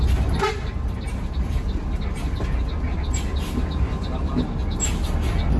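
Bus horn giving one short toot about half a second in, over the steady low rumble of the bus's engine heard from inside the cab. The engine rumble gets louder near the end.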